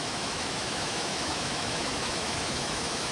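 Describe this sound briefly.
Steady rush of water in a dissolved air flotation (DAF) basin during a sludge skim, as the raised water level carries the floated sludge over the trough wall to waste.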